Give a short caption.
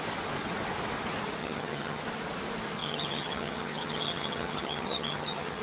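Waterfall ambience: a steady rush of falling water under a low, even insect hum.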